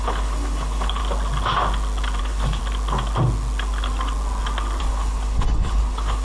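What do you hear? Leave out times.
Typing on a computer keyboard: irregular keystrokes.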